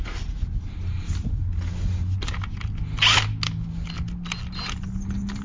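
Clicks and knocks of tools being handled while a cordless impact driver's socket is fitted onto the clutch nut, with one brief louder rattle about three seconds in. A steady low hum runs underneath.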